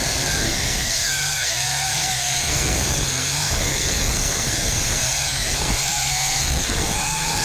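Multirotor drone's electric motors and propellers whining loudly from on board. The pitch wavers up and down as it flies.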